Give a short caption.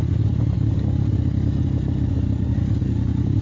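Motorcycle engine running as the bike rides over a rough dirt track.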